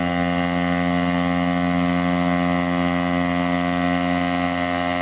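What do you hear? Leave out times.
A 60 cc gasoline-engine hybrid multirotor in flight: the engine runs at a steady speed together with the whir of the propellers, its pitch shifting slightly now and then.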